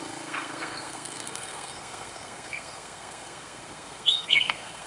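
Two quick chirps from a red-whiskered bulbul about four seconds in, over faint insect buzzing.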